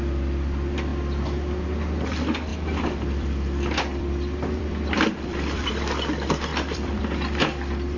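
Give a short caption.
CAT 304E CR mini excavator's diesel engine running steadily while the hydraulics work the boom and bucket. A dozen or so sharp knocks and scrapes come from the steel bucket biting into soil and stones.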